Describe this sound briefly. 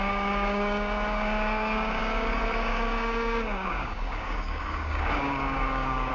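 Onboard sound of a KA3 Senior racing kart's two-stroke engine at race speed.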